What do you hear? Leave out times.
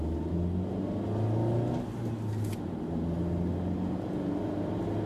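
Car engine and tyre noise heard from inside the cabin.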